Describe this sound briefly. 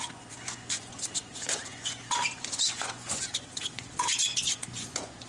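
Pickleball paddles hitting a hard plastic ball in a doubles rally.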